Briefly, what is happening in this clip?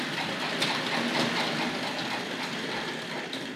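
Tri-ang Hornby TC Pacific 00-scale model steam locomotive moving off under power, its electric motor running and its chuff-chuff sound box giving a steady rhythmic chuffing, with the wheels clicking along the track.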